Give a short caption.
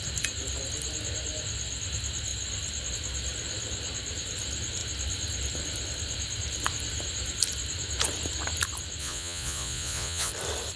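Fingers kneading curry-soaked turmeric rice and picking apart a whole fried fish on a plate: soft scattered wet clicks and squelches.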